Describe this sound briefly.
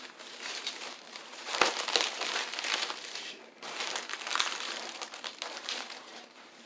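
Plastic bubble wrap crinkling and rustling in uneven bursts as it is folded around a car part.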